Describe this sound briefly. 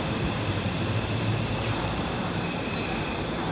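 Tokyo Metro Marunouchi Line subway train at an underground platform.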